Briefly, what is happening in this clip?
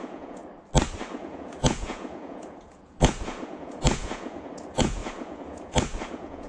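Springfield Armory Prodigy 9mm pistol firing 115-grain FMJ.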